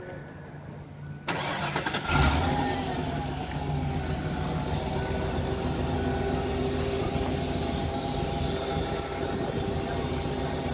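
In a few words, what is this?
car engine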